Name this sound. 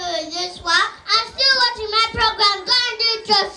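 child singing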